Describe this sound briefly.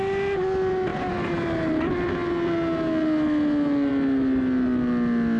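2008 Kawasaki ZX-10R's inline-four engine pulling hard on a race track, its pitch climbing with a short dip at each upshift.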